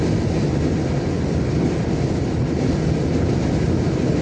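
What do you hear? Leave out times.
Steady engine drone and tyre rumble of a vehicle driving on a highway, heard from inside the cab.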